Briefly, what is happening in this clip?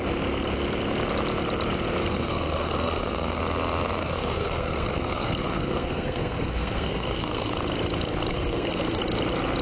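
Honda Cadet kart's single-cylinder four-stroke engine running at speed on track, its revs rising and falling repeatedly through the laps.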